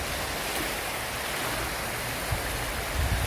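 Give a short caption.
Small sea waves breaking and washing up on a sandy shore, a steady surf wash, with wind buffeting the microphone at times.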